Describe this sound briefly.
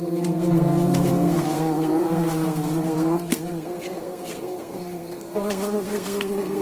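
Wasps buzzing in flight around their raided nest: a steady wing hum that wavers in pitch, with two or more insects overlapping at times. A few faint ticks are heard over it.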